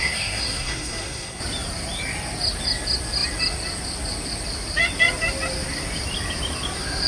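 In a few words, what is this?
insects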